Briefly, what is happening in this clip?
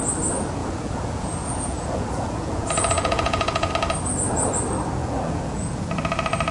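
Downy woodpecker drumming on a tree limb.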